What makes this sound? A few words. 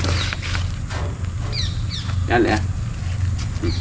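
plastic sack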